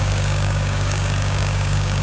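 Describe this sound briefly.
Diesel tractor engine working under load, pulling an 18-plate disc harrow through the soil.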